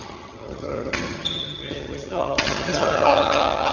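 Indistinct men's voices echoing in a large sports hall, with a few sharp knocks and short high squeaks of trainers on the wooden court floor.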